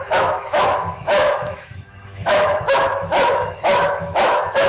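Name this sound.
dog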